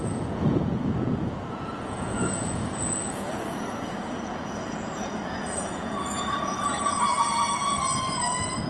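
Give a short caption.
Class 153 diesel railcar running slowly along a curved platform line with a low engine rumble.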